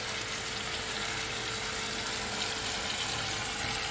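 Tomato pieces and spiced ginger-garlic masala sizzling in hot oil in a metal kadai: a steady frying hiss, with a faint steady hum beneath it.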